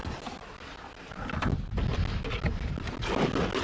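Gloved hands scraping and scooping through wet sand, gravel and mud in a bait-digging hole, with gritty scrapes and small clicks of stones. Wind buffets the microphone, giving a low rumble underneath.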